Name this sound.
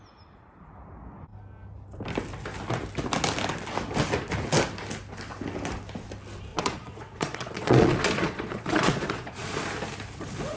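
plastic bag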